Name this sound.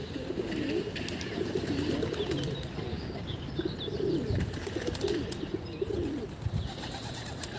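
pigeon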